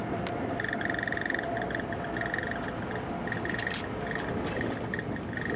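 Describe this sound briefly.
Cabin noise of a German ICE high-speed train running at speed: a steady rush of rolling and wind noise with a faint steady whine.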